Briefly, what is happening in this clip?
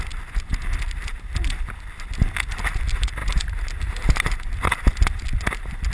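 Rhodesian ridgeback moving through snow, heard through a camera strapped to the dog: a run of irregular knocks and thuds from its footfalls and the jolting camera, over a low rumble.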